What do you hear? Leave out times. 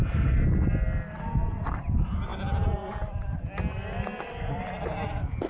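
A flock of sheep bleating, many calls overlapping one another, over a low rumble.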